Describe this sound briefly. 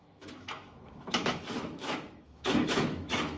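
Hand wrench working a bolt on a car's front end: a run of sharp metallic clicks and knocks.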